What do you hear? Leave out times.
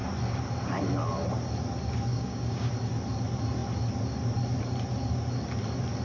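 Steady low hum and hiss of room background noise, with a faint, evenly pulsing high tone over it.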